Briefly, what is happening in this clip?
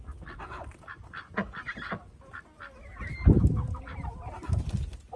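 A flock of domestic ducks calling with short, irregular quacks.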